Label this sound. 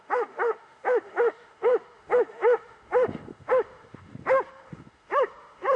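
dog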